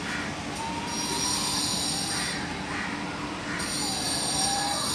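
A steady, shrill, high-pitched drone made of several layered tones. A faint sliding whistle comes in about a second in and again near the end.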